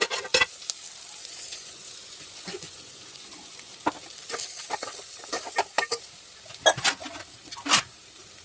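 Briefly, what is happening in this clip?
Steel spoon stirring meat and spices in an aluminium pot, with irregular clinks and scrapes of the spoon against the pot and a wet mixing noise.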